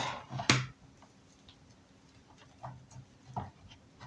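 A voice trails off with a sharp click, then it goes near quiet with a few faint, brief handling sounds as bonsai training wire is wound around a pine's trunk.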